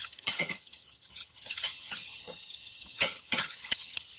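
Pork ribs sizzling on the hot grate of a charcoal kettle grill as they are turned over with metal tongs, with scattered sharp clicks and scrapes of the tongs against the grate.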